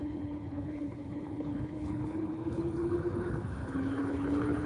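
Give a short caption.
Electric bike motor whining steadily while riding.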